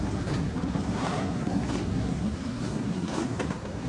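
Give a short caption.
A column of motorcycles, mostly large touring and cruiser bikes, riding past slowly at low revs, their engines running together in a steady low drone.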